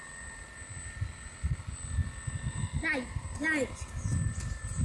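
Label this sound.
model boat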